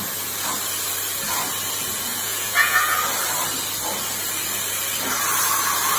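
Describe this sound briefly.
Vacuum cleaner running steadily with a high hiss as its nozzle is drawn through a dog's fur.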